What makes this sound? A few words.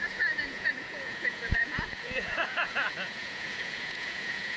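waterfall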